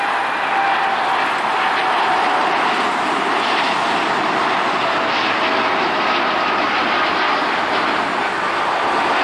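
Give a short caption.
A Boeing 787-10 Dreamliner's twin jet engines at takeoff thrust as it lifts off and climbs away.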